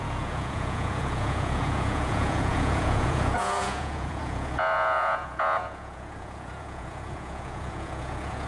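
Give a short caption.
Fire truck sirens sounding in passing.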